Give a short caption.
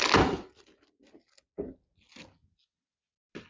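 Packaging and product being handled by hand: irregular bursts of knocks, thuds and crackling.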